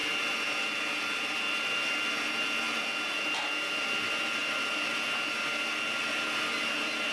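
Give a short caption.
Electric stand mixer running, its whisk beating eggs and sugar for a sponge-cake batter.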